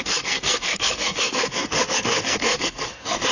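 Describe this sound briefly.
Hand saw cutting through a dry, weathered dead branch in quick, even back-and-forth strokes.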